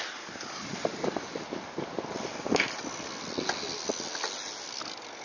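Small wheels rolling over a concrete skatepark surface, with a run of clattering knocks, the loudest about two and a half seconds in.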